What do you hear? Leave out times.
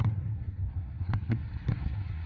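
Aerial fireworks shells bursting.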